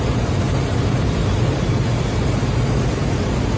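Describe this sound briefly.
SCM Record 132 CNC machining centre routing a wooden panel, its spindle cutter running steadily through the board.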